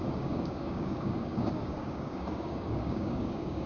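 Steady rumble of a moving passenger train heard from inside the carriage, its wheels running on the rails.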